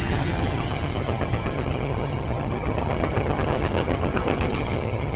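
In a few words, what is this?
train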